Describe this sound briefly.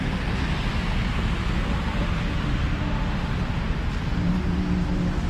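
City street traffic on a wet, slushy road: a steady wash of tyre hiss and engines.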